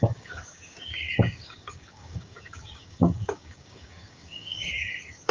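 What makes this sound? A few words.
kitchen utensils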